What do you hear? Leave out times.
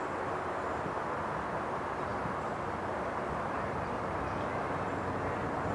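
Steady outdoor background noise, with faint short high chirps scattered through it.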